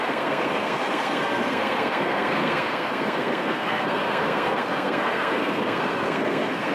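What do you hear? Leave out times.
Freight cars of a long train rolling across a steel trestle bridge: a steady noise of wheels on rails that swells a little now and then.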